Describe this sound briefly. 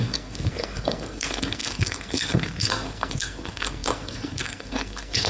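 Mouth sounds of two people chewing ewa agoyin beans, plantain and agege bread eaten by hand: many short, irregular clicks and smacks.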